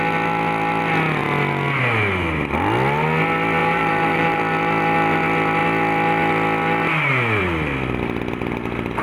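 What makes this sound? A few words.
brush cutter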